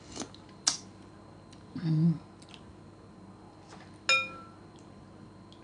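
Metal spoon knocking against a ceramic soup bowl while soup is being eaten: a couple of light clicks, then one clear ringing clink about four seconds in.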